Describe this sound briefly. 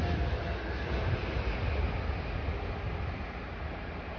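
A British Airways Boeing 777-300ER's GE90-115B turbofan jet engines on final approach for landing.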